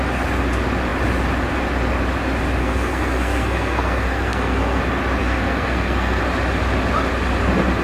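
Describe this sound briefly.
Diesel railcars idling at rest, a steady low engine rumble.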